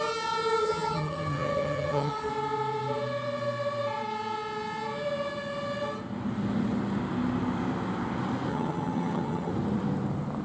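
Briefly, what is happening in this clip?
German two-tone emergency-vehicle siren (Martinshorn) alternating between a high and a low note as the vehicle drives by, over engine and road noise.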